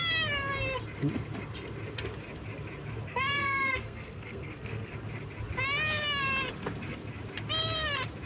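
Kitten meowing four times, each a high call that rises and falls, spaced a few seconds apart.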